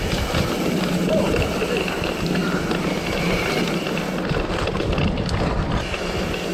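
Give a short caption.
Mountain bike riding a rough dirt and stone forest trail: tyre rumble with the frame, chain and parts rattling and knocking irregularly over the bumps.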